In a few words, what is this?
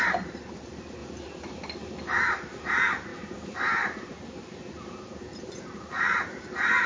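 crow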